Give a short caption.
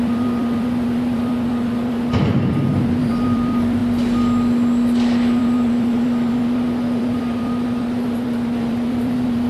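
Steady low machine hum over a constant noisy wash, with faint short beeping tones above it.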